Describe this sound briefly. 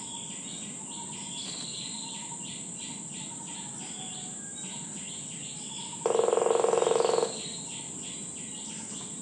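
Streak-breasted woodpecker drumming on a tree trunk.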